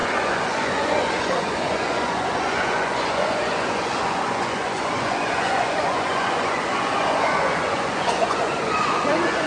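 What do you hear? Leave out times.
Indoor pool hall ambience: a steady rush of running water under a continuous hubbub of swimmers' voices.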